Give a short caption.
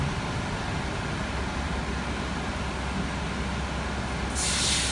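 Mercedes-Benz O405G articulated bus heard from inside the cabin.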